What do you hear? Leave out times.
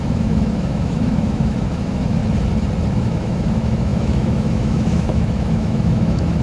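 A vehicle engine idling: a steady low hum that holds even throughout.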